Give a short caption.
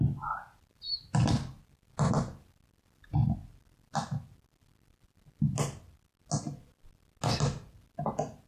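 Fingers pressing keys on a 4x4 membrane keypad set in a 3D-printed case: about a dozen short, soft clicks at an uneven pace as a code is typed in.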